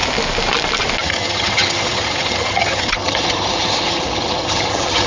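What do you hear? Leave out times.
Food sizzling in a pan over a campfire: a steady hiss broken by several sharp clicks and crackles.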